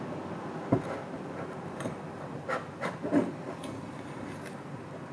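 Hands mixing and kneading a crumbly flour dough in a glass bowl: a steady soft rubbing of fingers through the dough, with several short clicks of fingers or nails against the glass.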